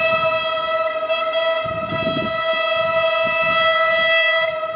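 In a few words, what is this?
locomotive horn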